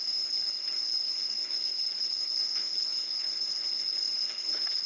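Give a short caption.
Steady high-pitched insect drone over a constant hiss.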